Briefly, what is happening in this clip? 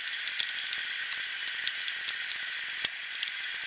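Light clicks, taps and scrapes of a silicone spatula and a knife against a ceramic plate and a glass bowl as frosting is spread, over a steady hiss.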